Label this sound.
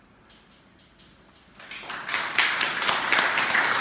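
audience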